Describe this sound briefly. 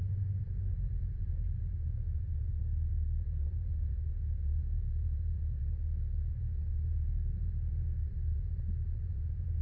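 Piper Warrior's four-cylinder piston engine and propeller droning steadily, heard inside the cockpit.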